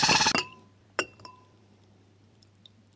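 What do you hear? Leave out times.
Cordless drill running steadily, spinning a homemade rotor-stator shear mixer head (built from a stepper motor's rotor and stator) through a beaker of titanium dioxide and water.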